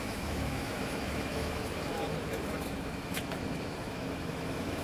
Bus leaving one of the most crowded bus stations in the city.